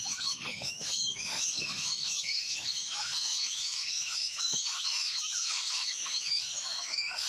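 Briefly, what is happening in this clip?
A large feeding flock of rainbow lorikeets screeching and chattering without a break, a dense, high-pitched din of many overlapping calls.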